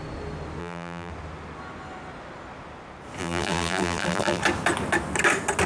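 A faint low hum for about three seconds, then a quick, irregular run of about a dozen sharp clicks and taps.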